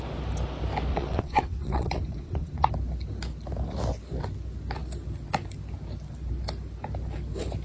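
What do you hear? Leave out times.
Pit bull terrier puppy gnawing on a chew treat.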